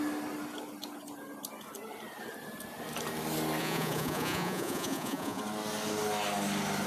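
A vehicle engine running in the background, its pitch and loudness swelling about three and a half and six and a half seconds in, with a few light metallic clicks from hand work fitting the cam timing gear on a scooter's open cylinder head.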